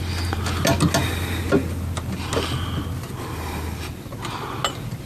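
A few scattered light clicks and ticks of pliers gripping and working at a plastic zip tie, over a low steady hum that cuts off about three and a half seconds in.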